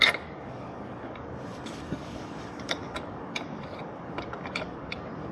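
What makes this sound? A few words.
bolt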